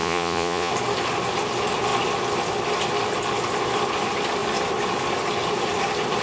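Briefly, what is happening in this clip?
Steady sound of moving water from a turtle tank's running filter and mist fogger.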